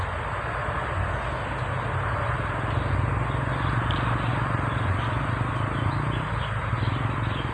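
Outdoor ambience: a steady hiss and low hum, with faint, short high chirps from small animals repeating through the second half.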